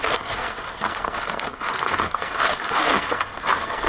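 Cardboard mailing box being forced open by hand, its taped flaps tearing and the cardboard crinkling and scraping in short, irregular rustles.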